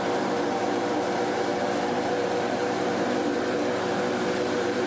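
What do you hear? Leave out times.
Boat engine running steadily while the boat is under way, with a constant hum and water noise throughout.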